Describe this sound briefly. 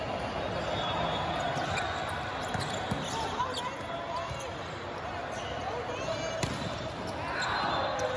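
Volleyball rally in a large, echoing hall: the ball smacked by hands and arms several times, with a quick run of short shoe squeaks on the court late on, over a constant babble of players and spectators.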